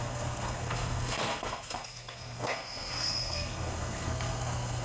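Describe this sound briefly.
Impact fatigue drop test rig cycling: a steady motor and belt-drive hum.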